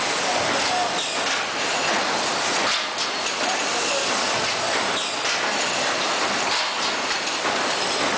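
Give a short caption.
Automatic copper tube straightening and cutting machine running.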